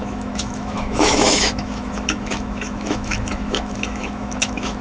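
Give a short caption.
Close-miked eating of jjajang, black-bean-sauce noodles and toppings, with chopsticks.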